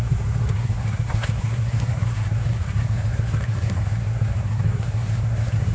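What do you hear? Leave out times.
Cessna 172's piston engine and propeller running at low taxi power, a steady low drone heard inside the cabin.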